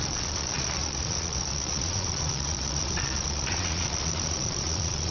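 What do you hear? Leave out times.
Crickets trilling steadily at a high, even pitch, over a low steady rumble.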